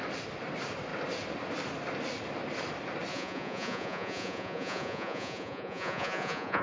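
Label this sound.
stationary engine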